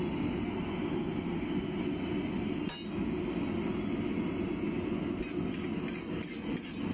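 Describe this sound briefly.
Metal spatula scraping and clinking on a large flat iron griddle.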